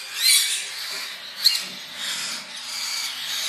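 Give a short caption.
Parrot chicks calling.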